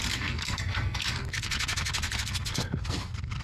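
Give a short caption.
Hand ratchet clicking in quick runs of rapid, evenly spaced ticks, with metallic clinking and a short scraping rasp, as it is handled over the engine's rocker arms.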